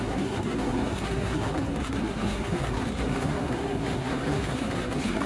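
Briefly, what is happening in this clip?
Renault Supercinco Campus engine heard from inside the cabin as the car pulls away under acceleration.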